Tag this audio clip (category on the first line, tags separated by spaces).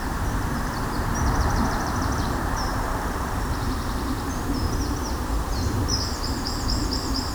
Soundscapes > Nature
natural-soundscape soundscape alice-holt-forest raspberry-pi nature meadow field-recording phenological-recording